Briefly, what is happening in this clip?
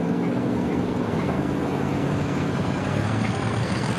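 A vehicle engine over steady road noise.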